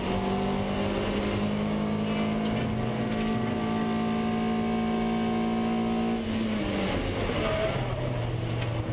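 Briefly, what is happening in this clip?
Toyota MR2 Roadster race car's 1.8-litre four-cylinder engine, heard from inside the cabin, pulling hard under full throttle.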